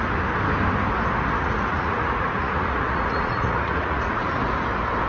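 Steady outdoor ambience: an even background hiss with a few faint, short, high chirps, as of small birds.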